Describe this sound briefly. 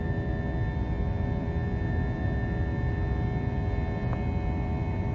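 Steady cabin noise of an Airbus A321 in flight, heard from inside the cabin: a constant low roar with several steady whining tones above it.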